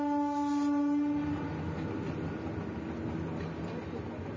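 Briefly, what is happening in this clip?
WAP-4 electric locomotive's horn.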